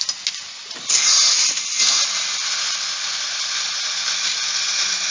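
Hot-air rework station blowing a steady hiss of hot air, starting about half a second in and growing stronger about one and a half seconds in, with a faint low hum from its fan. The air is desoldering a suspect component from the circuit board.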